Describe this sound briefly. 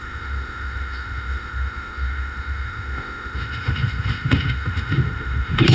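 Small parts of a Tippmann TiPX paintball pistol being handled and fitted by hand.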